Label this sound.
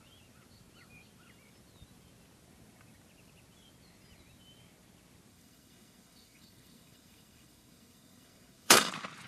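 shotgun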